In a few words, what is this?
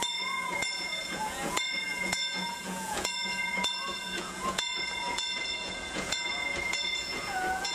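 train wheels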